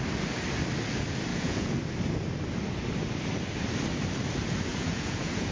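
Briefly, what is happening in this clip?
Ocean surf breaking and washing up a sand beach, swelling and easing as the waves come in, with wind buffeting the microphone.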